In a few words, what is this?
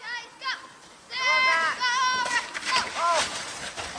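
children shouting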